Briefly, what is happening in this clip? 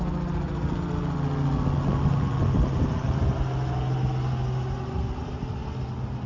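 An engine passing close by.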